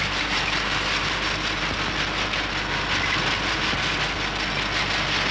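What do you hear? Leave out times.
Steady hiss with fine crackle and a faint low hum, the noise of an old soundtrack.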